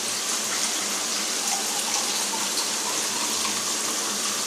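Mutton kofta curry masala sizzling gently in its oil in the pan on the stove: a faint, steady hiss with small pops, the masala fried down until the oil has separated.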